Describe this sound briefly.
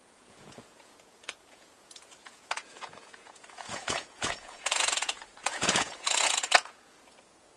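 Chainsaw being pull-started again and again: the recoil starter is yanked in a few strokes.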